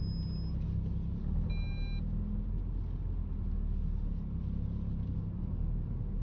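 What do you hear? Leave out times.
Alpine A110's turbocharged 1.8-litre four-cylinder engine heard from inside the cabin, running at light, steady load as the car drives slowly, a low rumble without hard revving.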